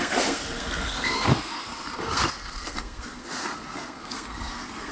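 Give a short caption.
Electric RC car driving, slightly geared down, with several short bursts of acceleration and tyre scrabble and a motor whine that rises and falls.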